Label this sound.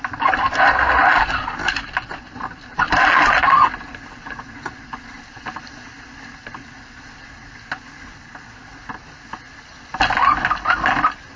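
boat hull water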